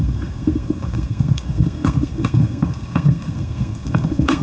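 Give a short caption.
A metal spoon stirring sticky glue slime in a plastic container.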